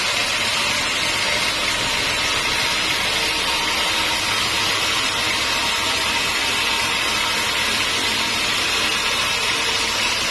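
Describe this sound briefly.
Sawmill band saw running steadily as its blade saws through teak logs, giving a continuous loud hiss.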